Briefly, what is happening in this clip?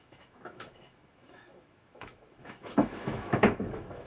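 Handling noises at a sewing table.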